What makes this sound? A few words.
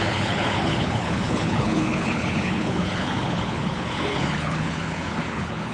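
traffic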